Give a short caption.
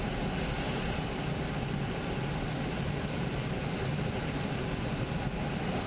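Steady rush of air over the canopy inside an ASH 25 sailplane's cockpit in flight at about 130 km/h, with no engine running.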